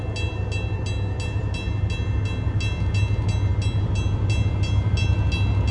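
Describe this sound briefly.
Diesel freight locomotives working up a grade in the distance, a steady low rumble.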